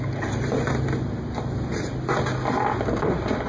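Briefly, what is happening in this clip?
Cardboard laptop packaging being handled: scattered taps, clicks and short rustles as boxes and lids are moved.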